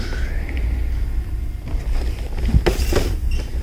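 Store background noise: a steady low hum, with a brief rustle or clatter about three seconds in.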